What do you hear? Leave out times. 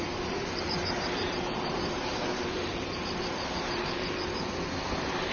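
Grass insects calling: one keeps up a steady high trill.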